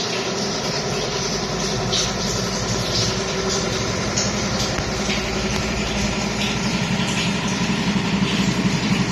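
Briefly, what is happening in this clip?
A steady low machine drone.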